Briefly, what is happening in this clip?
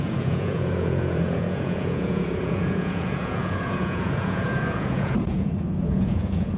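City bus diesel engine running with street traffic.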